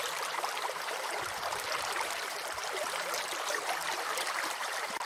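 Shallow river water rippling over a pebble bottom: a steady, even rush of running water.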